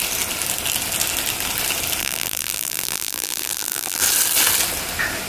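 Plastic cling wrap crinkling faintly as it is peeled off a card panel still damp with acrylic paint, growing a little louder between about one and a half and four and a half seconds in.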